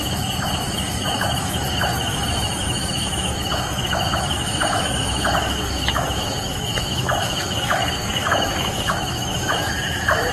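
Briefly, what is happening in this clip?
Night insect chorus: several steady, shrill trills and pulsing chirps at different pitches, going on without a break.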